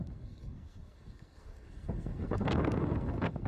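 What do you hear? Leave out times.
Strong wind buffeting a phone's microphone, gusting up and down in loud, rough rushes.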